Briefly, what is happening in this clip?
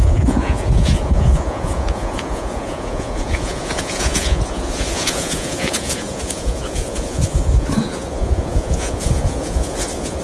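German Shepherd puppy sniffing and panting close to the microphone, with small clicks and rustles as it noses at the phone.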